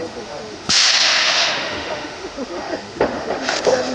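A single rifle shot about a second in: a sharp crack followed by a decaying echo lasting about a second. Two or three fainter sharp clicks come near the end.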